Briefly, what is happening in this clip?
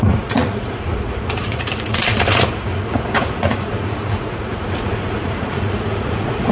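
A deck of tarot cards being shuffled by hand.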